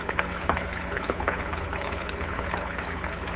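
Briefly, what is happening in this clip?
Diced onion, sweet pepper and tomato frying gently in oil in a skillet: a faint sizzle with scattered small crackles, over a steady low hum.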